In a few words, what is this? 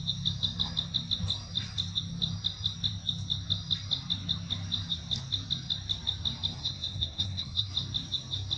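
insect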